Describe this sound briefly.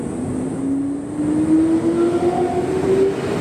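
Tama Densha electric train of the Wakayama Electric Railway running past on the track, wheels clattering over the rails.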